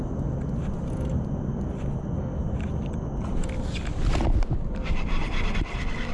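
A steady low hum, then about three and a half seconds in, knocks and a heavy thump as a baitcasting rod and reel are handled, followed by a cast: the reel's spool whirs as line pays out to the frog lure.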